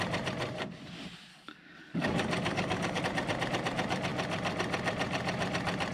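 Bernina L890 combination overlocker and cover stitch machine sewing a two-thread chain stitch with a rapid, even stitching rhythm. It slows and stops for about a second early on, starts again, and stops just before the end.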